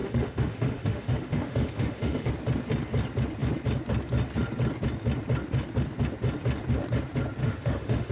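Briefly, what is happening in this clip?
Jaw crusher running loaded with stone.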